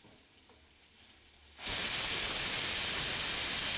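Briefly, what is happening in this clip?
Aluminium pressure cooker on a high flame.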